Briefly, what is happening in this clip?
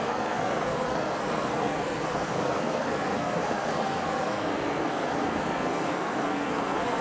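Truck-mounted crane's engine running steadily while it holds a heavy load on its hook.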